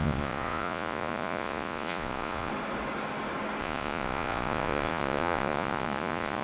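Boeing 787 airliner's jet engines heard across the airfield as it rolls down the runway: a steady rushing roar with a faint low hum. Wind buffets the microphone briefly at the start.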